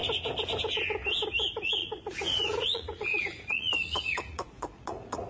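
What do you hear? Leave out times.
Caged Chinese hwamei singing. It gives a quick run of short repeated notes with high, bending whistled phrases over them.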